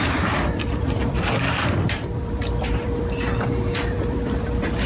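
Handling noise from flexible suction hoses being dragged, rubbed and knocked against a galvanized steel tank: irregular knocks and scrapes over a low rumble, with a steady hum coming in about two seconds in.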